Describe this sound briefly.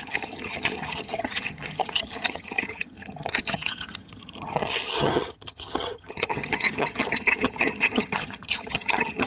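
Close-miked wet chewing and slurping of spicy malatang with chewy Chinese glass noodles, full of small wet smacks and clicks, pausing briefly now and then.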